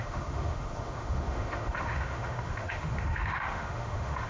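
Steady low rumble, like wind on the microphone, with faint scattered ticks and rustles, and one short, soft sound about three and a half seconds in.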